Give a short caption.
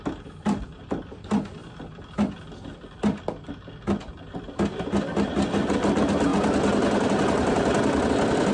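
Brother PE800 embroidery machine starting a design.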